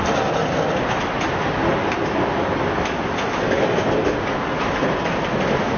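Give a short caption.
Freight train of red DB Cargo bogie hopper wagons rolling past close by: a steady rumble of wheels on rail, with repeated clacks as the wheels pass over rail joints.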